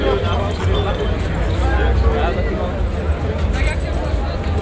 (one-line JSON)
{"title": "kreuzberg, kotti, mayday", "date": "2009-05-01 23:30:00", "description": "01.05.2009 23:30 may day party and demonstration against capitalism & co.\npolice fighting with the left wind black block", "latitude": "52.50", "longitude": "13.42", "altitude": "43", "timezone": "Europe/Berlin"}